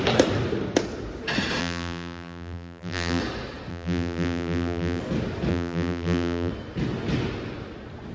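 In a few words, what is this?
squash court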